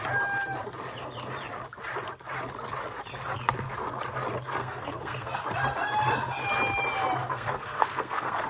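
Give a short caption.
Chickens clucking.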